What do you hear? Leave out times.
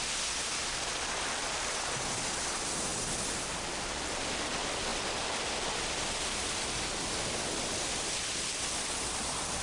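Ocean waves breaking.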